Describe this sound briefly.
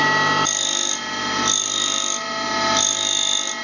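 Small tool-and-cutter grinder starting up and grinding a quarter-inch high-speed-steel screw-cutting tool to a 55-degree point.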